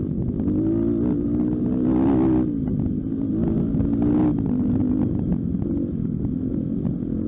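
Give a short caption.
Pitster Pro LXR250f dirt bike's 250cc four-stroke engine revving up and down over and over as it is ridden hard, its pitch rising and falling with throttle and gear changes.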